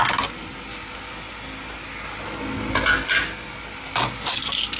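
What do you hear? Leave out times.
Hard plastic parts of a disassembled toy hovercraft clicking and clattering as they are handled.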